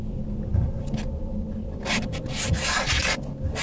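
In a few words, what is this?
paper yarn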